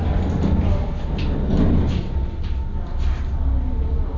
lehrter bahnhof (hbf): aufzugansage, untergeschoss, gleis - Hbf, Vertikale 2.UG - 2.OG
05.01.2009 19:30, elevator ride in berlin main station, 4 floors.
Berlin, Germany, 5 January 2009